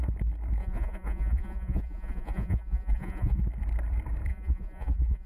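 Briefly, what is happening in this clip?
Heavy wind buffeting on the microphone of a camera on a moving mountain bike, with the bike rumbling and rattling over a rough dirt forest trail.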